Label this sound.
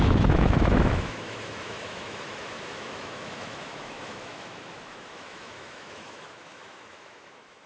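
wind noise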